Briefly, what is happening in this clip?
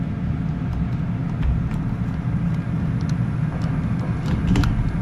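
Cordless impact driver, a Milwaukee M12, driving the screws that mount a replacement condenser fan motor to its fan guard.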